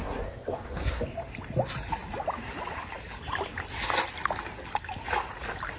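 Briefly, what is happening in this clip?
Muddy pond water sloshing and dripping as a wet fishing net is hauled out by hand, with irregular small splashes.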